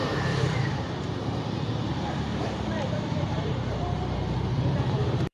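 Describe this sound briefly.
Busy street at night: a continuous din of people talking in a crowd, with cars and motorbikes passing close by.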